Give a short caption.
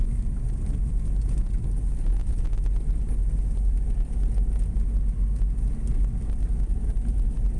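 Steady low rumble of a vehicle driving on a snow-covered road, heard from inside the cab: engine and tyre noise.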